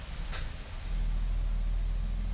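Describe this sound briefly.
Audi 3.0-litre supercharged V6 running just after a B12 piston soak.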